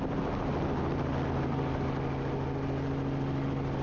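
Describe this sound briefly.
Robinson R44 helicopter running steadily close by: a continuous engine and rotor drone.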